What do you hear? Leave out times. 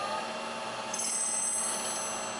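Metal lathe spinning up to speed and running while the tool takes a facing pass across an aluminum hard-drive platter, with two brief high-pitched ringing squeals of the tool chattering on the aluminum.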